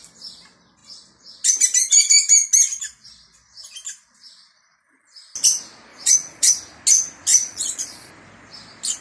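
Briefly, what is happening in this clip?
Rosy-faced lovebirds chirping.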